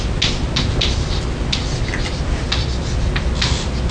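Chalk writing on a chalkboard: a string of short, irregular taps and scratches as the strokes go on.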